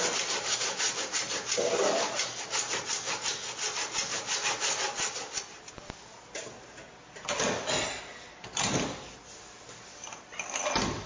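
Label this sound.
hand saw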